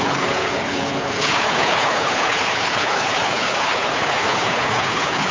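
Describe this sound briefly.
Sea surf and wind.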